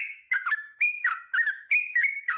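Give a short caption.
Yellow-vented bulbul singing loud, rapid runs of repeated chirpy notes, several runs broken by short pauses. A few brief soft knocks come between runs.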